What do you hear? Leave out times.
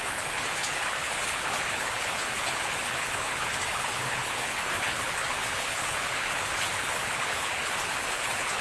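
Steady rain falling on a grassy lawn, leaves and puddles: an even hiss with scattered close drops ticking.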